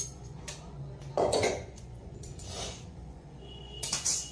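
Kitchen utensils and cookware clinking and clattering in a series of sharp knocks, the loudest about one and a half seconds in, with a thin high ringing tone near the end.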